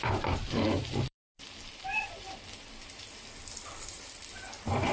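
Spanish potato omelette frying in olive oil in a non-stick pan, sizzling steadily. A few louder short sounds come in the first second and again near the end.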